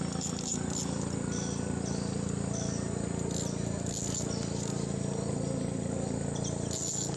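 Insects chirring faintly over a steady low hum, with a few brief soft high-pitched sounds.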